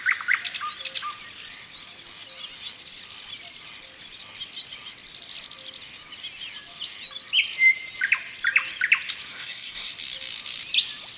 Ahja river crossing nature, Lääniste
nighting gale and other birds